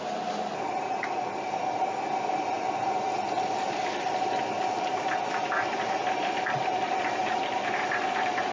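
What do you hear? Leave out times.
Kitchen machinery giving a steady whine, with occasional sharp metallic clinks of utensils.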